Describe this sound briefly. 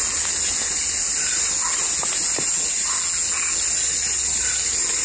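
Night chorus of frogs and tree frogs: many short calls scattered over a steady high-pitched chorus.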